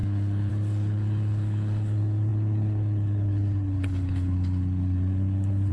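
ATV engine running steadily while driving, its pitch dipping slightly about four seconds in, with a few light clicks or rattles around the same time.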